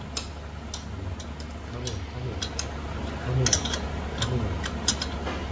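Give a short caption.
Irregular metal clicks and clinks of a spanner turning the nut on a threaded-rod gear puller in an outboard lower gearcase, some coming in quick runs, over a steady low hum.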